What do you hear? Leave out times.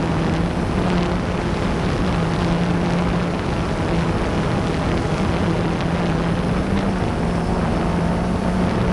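A camera drone's motors and propellers buzzing steadily as it flies.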